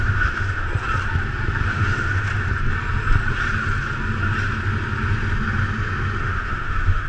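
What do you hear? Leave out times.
Electric dirt bike (a converted Honda CRF250R) running along rough grass.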